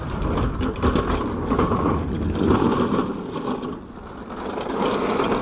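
Walk-behind push mower being rolled out of an enclosed trailer: its wheels rumbling and the mower rattling across the wooden trailer floor and down the ramp onto pavement. The sound eases off about three and a half seconds in, then picks up again.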